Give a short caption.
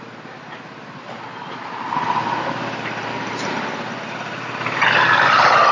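A motor scooter passes close by on the street.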